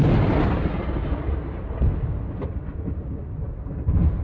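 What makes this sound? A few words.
thunder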